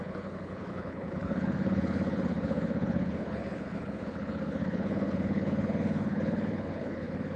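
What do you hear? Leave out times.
2020 Honda Africa Twin's parallel-twin engine running as the motorcycle is ridden along.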